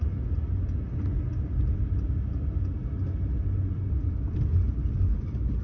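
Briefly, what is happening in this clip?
Bus engine and road noise heard from inside the cabin.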